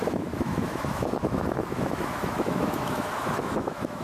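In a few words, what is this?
wind noise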